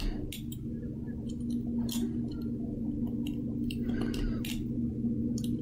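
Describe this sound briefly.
Metal peeler scraping the thin skin off an avocado seed.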